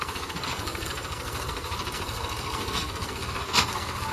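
Mahindra tractor's diesel engine running at low speed while towing a loaded trailer, a steady low chugging, with one sharp click near the end.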